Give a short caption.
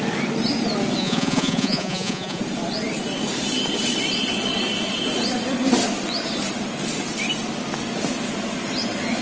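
Small birds chirping, many short rising and falling calls scattered throughout, over a steady low hum.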